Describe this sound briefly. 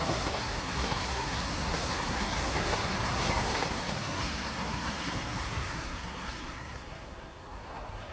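A long container freight train hauled by an EH500 electric locomotive runs past on the rails with a dense, steady rolling rumble.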